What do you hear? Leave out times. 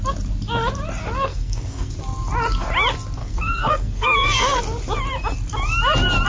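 Newborn corgi puppies squeaking and crying in a string of short, high calls that rise and fall in pitch.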